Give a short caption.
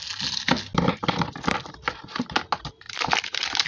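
Crinkly plastic snack wrappers and chip bags being handled and set down into a drawer, in short rustling bursts with brief pauses between them.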